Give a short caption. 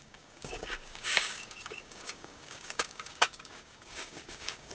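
Rustling of insulated clothing and fishing gear being handled in a small shelter.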